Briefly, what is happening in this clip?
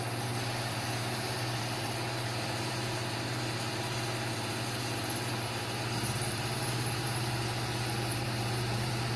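Bridgeport milling machine running steadily with a low hum, its spindle driving the cutter through a Volstro milling head as the head is hand-cranked around to cut an arc in cast iron.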